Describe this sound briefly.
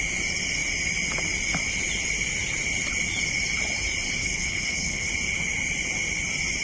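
Steady night chorus of crickets and other insects, several high-pitched trills holding on together, with a few faint ticks.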